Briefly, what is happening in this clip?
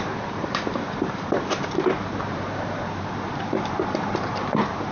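Kitten's paws landing and scrabbling on a wooden floor as it pounces at a string toy: irregular light thumps and taps over a faint hiss.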